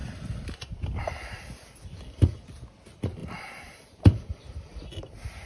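A scooter wheel with a freshly mounted tire being turned and shifted by hand on a rubber floor mat: rubber rubbing and shuffling, with dull thumps about two and a half and four seconds in, the second the loudest.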